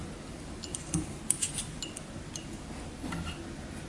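A scatter of light clicks and ticks from small fly-tying tools being handled at the vise, bunched about one and a half seconds in, with a few more near the end.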